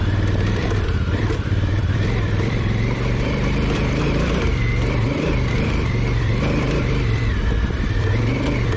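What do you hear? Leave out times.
Honda Africa Twin CRF1000L's parallel-twin engine running as the bike is ridden off-road, its pitch rising and falling with the throttle.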